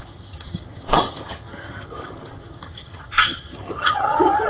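Two sharp pops about two seconds apart: film-canister lids blowing off as Alka-Seltzer fizzing in runny paint builds pressure inside. Near the end a wavering, voice-like sound begins.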